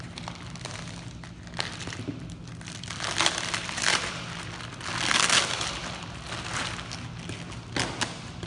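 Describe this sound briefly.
Clear plastic bag being pulled and peeled off a large slab of raw beef, crinkling and rustling in irregular bursts.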